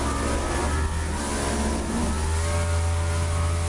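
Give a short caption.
Mercury Optimax 150 two-stroke V6 outboard running at a steady cruising speed with the boat under way.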